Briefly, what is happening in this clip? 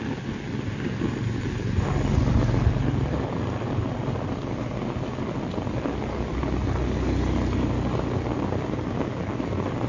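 Heavy rain falling steadily on the road and surrounding leaves.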